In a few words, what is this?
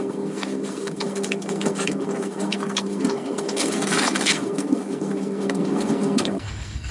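fabric rustling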